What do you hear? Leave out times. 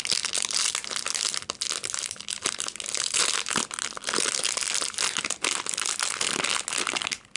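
Plastic film wrapper on a bar of soap crinkling and tearing as hands unwrap it.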